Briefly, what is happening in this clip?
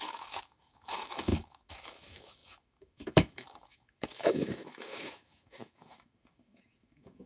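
Plastic wrap crinkling in several rustling bursts as it is handled.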